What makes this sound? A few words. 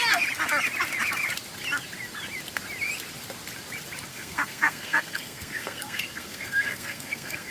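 duck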